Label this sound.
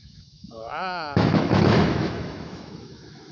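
fireworks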